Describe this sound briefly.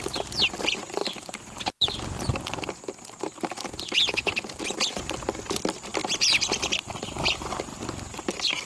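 A flock of small birds at a feeding spot, chirping in short calls one after another, with wing flaps among them.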